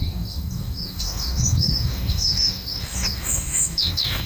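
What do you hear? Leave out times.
Small songbirds chirping and trilling, with light rustling as litter is handled in a gloved hand.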